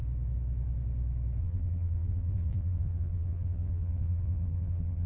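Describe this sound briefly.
Steady low rumble of a road vehicle cruising at speed, engine and tyre noise heard from inside the cabin through closed windows.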